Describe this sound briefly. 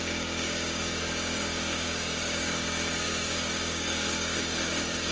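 Riding lawn tractor's engine running steadily while the tractor drives along, an even drone that holds the same pitch and level throughout.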